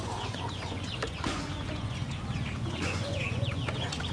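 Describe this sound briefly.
A bowlful of ducklings peeping, many short high chirps that each fall in pitch, overlapping without a break, over a steady low hum.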